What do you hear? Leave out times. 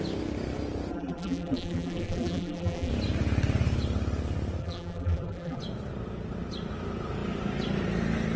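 Motorcycles passing one after another, each swelling and fading away.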